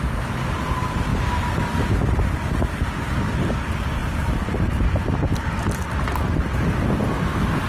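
Wind buffeting the microphone of a moving e-bike riding over grass, with short rattles and knocks from the bumpy ground, over the steady sound of highway traffic.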